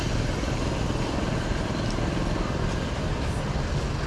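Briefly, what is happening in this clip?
Metro train running: a steady, loud low rumble.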